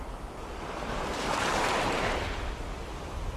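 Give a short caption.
Small ocean waves breaking on a sandy beach.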